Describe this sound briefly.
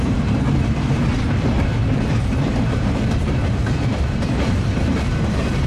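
Norfolk Southern intermodal freight train's cars rolling past, a steady loud rumble of steel wheels on rail with faint thin high tones over it.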